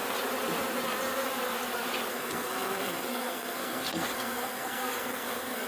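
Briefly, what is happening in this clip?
Honeybees buzzing steadily in a steady hum around an opened hive. A few sharp clicks of a metal hive tool against the wooden frames cut through it.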